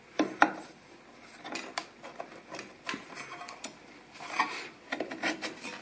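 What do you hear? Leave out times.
Stainless steel sleeve being worked into an aluminium engine block's cylinder bore by hand: irregular metal-on-metal scraping and rubbing with sharp clinks.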